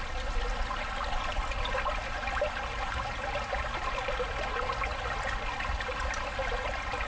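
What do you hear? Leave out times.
Shallow mountain river at low winter flow gurgling over and under its ice.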